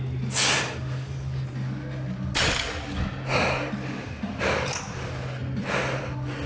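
A lifter breathing forcefully, about one hard breath a second, as during a set of barbell deadlifts, with one sharp knock about two and a half seconds in.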